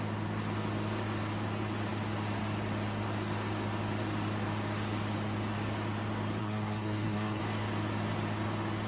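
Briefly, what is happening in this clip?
A steady engine drone at a constant pitch, unchanging throughout.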